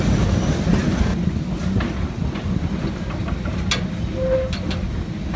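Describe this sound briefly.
Steady rumble and clatter of a narrow-gauge train's open passenger cars rolling along the track, with scattered clicks from the wheels and rail joints.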